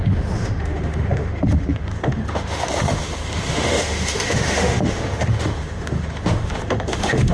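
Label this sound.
splashing water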